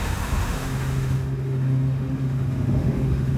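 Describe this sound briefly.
Motor vehicle engine noise.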